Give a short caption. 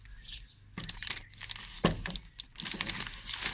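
Scissors cutting and snipping at a thin polypropylene plastic bag, with the bag crinkling under the hands. The snips and rustles come in irregular runs.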